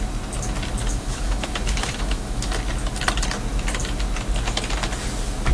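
Typing on a computer keyboard: a quick, irregular run of key clicks as a line of text is entered, over a steady low hum.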